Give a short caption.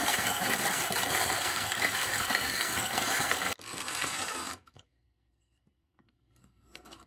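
Vintage German wall-mounted hand-crank coffee grinder with a cast iron grinding body, grinding coffee beans as the crank is turned.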